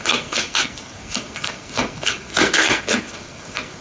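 A deck of oracle cards being shuffled by hand, hand to hand: an uneven run of short papery slaps, a few a second, bunching into a quick flurry about three seconds in.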